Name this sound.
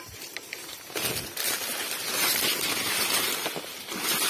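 rustling leaves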